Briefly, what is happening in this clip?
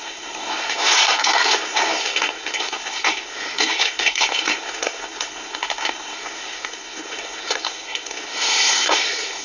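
Plastic model railway coaches being handled and set back onto the track by hand: irregular clicks and light rattles.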